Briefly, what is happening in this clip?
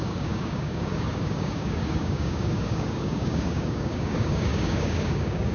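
Ocean surf breaking over shoreline rocks.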